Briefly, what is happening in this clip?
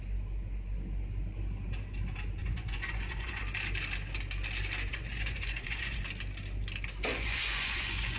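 Motor-driven stirrer of a fried bean and peanut batch frying machine running, with a steady low motor hum and a continuous rattle of fried beans being turned against the perforated steel basket.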